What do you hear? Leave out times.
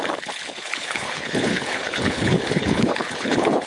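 Wind buffeting the microphone in irregular gusts as a mountain bike rides along a gravel dirt track, with a steady hiss of tyres and rattle from the bike on the rough surface.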